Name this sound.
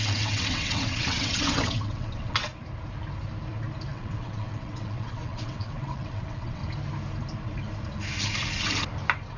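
water tap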